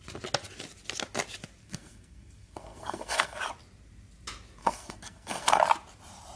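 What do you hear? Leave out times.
Paper and plastic packaging rustling and crinkling as the parts of a flashlight kit are unpacked by hand, in irregular bursts with a few sharp clicks of small parts being handled.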